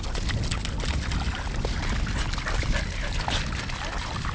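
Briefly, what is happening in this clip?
Wind on the microphone across open tidal flats: a steady hiss with a deep rumble, over the faint wash of shallow water.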